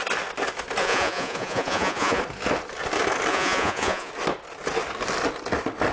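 Clear plastic blister packaging of a toy accessory set being pried apart and peeled off by hand: dense crinkling and crackling of stiff plastic with many sharp clicks and pops, briefly quieter just before the end.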